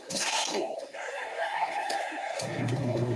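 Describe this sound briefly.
Chickens clucking and a rooster crowing, mixed with sharp clinks of a ladle against a steel cooking pot as the stew is stirred.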